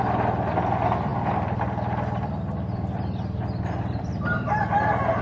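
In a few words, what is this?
rooster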